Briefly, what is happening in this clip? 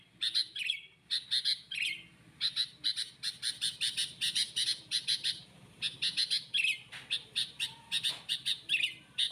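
Sooty-headed bulbul (kutilang) singing continuously, with rapid runs of chirping notes in clusters separated by short pauses.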